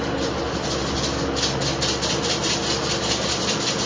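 Seasoning granules rattling in a plastic shaker bottle shaken quickly over a wok, about nine shakes a second, getting stronger about one and a half seconds in, over a steady hiss from the pan of vegetables cooking.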